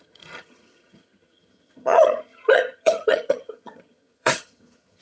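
A woman gagging with her hand over her mouth: after a quiet start come several short, choked heaves, then a sharp cough about four and a half seconds in.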